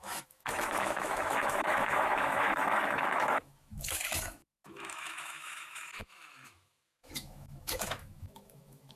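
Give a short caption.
Scattered clicks and knocks of kitchen handling.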